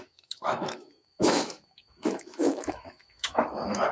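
A man breathing hard through his open mouth in a string of short, sharp hissing breaths, about six in a row, against the burn of the very hot chili pepper chip he has eaten.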